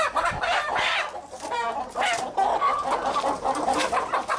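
Many caged country chickens clucking and squawking over one another, with short bursts of wing flapping.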